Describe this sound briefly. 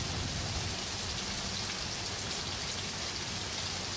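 Heavy thunderstorm downpour: rain hissing down steadily and hard.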